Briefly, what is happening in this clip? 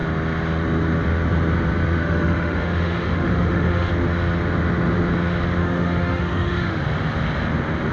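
Honda CBR125R's single-cylinder four-stroke engine through a replica Akrapovic exhaust, revved hard under acceleration: the pitch climbs in each gear and drops sharply at four upshifts.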